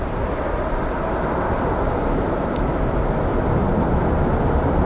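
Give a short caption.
Engine noise from a Boeing 777-300ER's two GE90-115B turbofans as the airliner climbs away just after takeoff.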